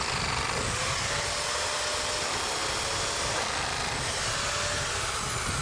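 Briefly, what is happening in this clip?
Makita electric sheet-metal nibbler running steadily as its punch cuts through an eighth-inch aluminum strip, with the motor's tone wavering slightly in pitch.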